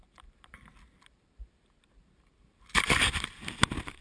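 Skis or a snowboard sliding through deep powder snow: faint scattered clicks at first, then a loud, rough hiss of sliding snow with sharp knocks from about three seconds in.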